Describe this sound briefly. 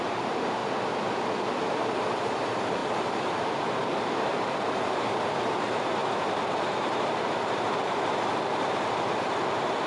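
JR Hokkaido KiHa 40 diesel railcar running at the platform.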